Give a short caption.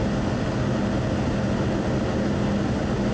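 Car cruising on a highway, heard from inside the cabin: steady tyre and engine noise with a constant low hum.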